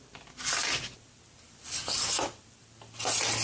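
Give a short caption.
Paper feathers of a scale-model wing rustling as the wing is spread and folded by hand.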